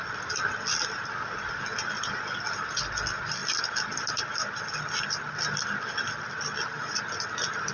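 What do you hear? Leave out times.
Scissors snipping through a plastic mailer bag, with the plastic crinkling and rustling as it is cut and pulled open: faint, irregular small clicks and crackles.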